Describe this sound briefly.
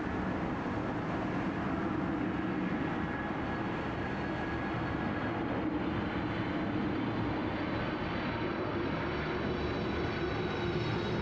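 Boeing 747-400 freighter on approach with its gear down, the steady rumble of its four jet engines growing louder as it closes in and passes nearly overhead.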